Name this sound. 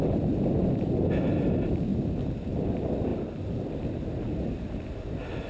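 wind noise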